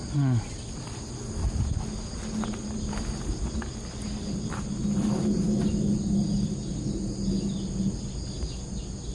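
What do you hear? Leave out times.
Traditional recurve bow being shot.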